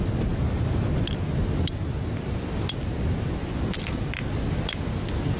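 Flint knapping: a hammerstone striking a flint core in about ten sharp, irregularly spaced clicks, each with a short stony ring.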